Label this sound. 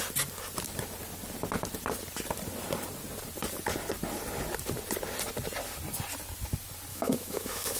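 plastic wrap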